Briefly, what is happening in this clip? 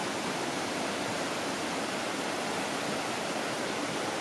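Steady rush of flowing water.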